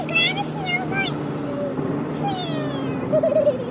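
A high-pitched voice with wavering, drawn-out tones, one held note near the end, over the steady low drone inside a moving car.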